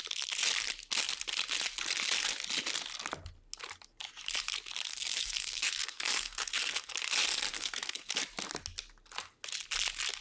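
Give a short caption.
Foil wrappers of Bowman Draft jumbo baseball card packs being torn open and crinkled by hand: a dense, near-continuous crackle with a few short breaks between packs.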